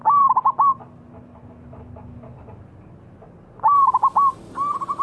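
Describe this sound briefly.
Zebra dove (perkutut) cooing: two short phrases of quick staccato coos.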